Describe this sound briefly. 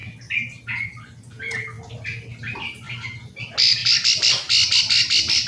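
Plain prinia (ciblek sawah) calling to its companions: scattered short chirps.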